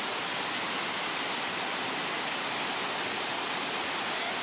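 Whitewater pouring over a river waterfall and churning at its foot, a loud, steady, even rush of water.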